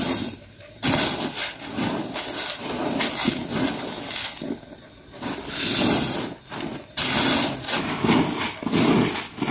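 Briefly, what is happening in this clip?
Dried corn kernels scooped and poured into a plastic sack, in repeated hissing, rattling rushes with short pauses between.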